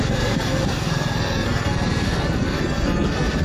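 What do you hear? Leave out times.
Motorbike engine running while riding along a lane, with a dense, choppy low rumble throughout.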